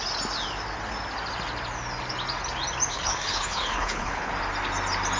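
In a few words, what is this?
bird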